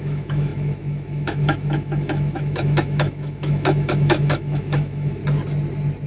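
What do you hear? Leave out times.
A utensil stirring thin liquid batter in a plastic mixing bowl, clicking against the bowl.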